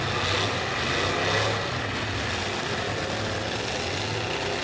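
Engines of several demolition derby cars running together, swelling louder briefly about one and a half seconds in.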